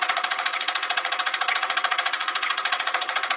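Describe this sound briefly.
Sankyo Dualux 1000 8mm movie projector running: a steady, fast mechanical clatter and whirr.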